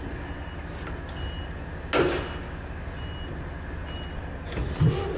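A single sharp metal clank about one and a half seconds in, against a low steady hum, with a faint high beep repeating every second or so. The truck's engine is not running.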